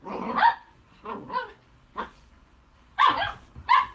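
Italian greyhound giving about five short, sharp barks in excited play, the loudest about half a second in and a little after three seconds.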